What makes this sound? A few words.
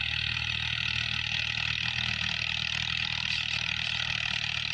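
tractor engine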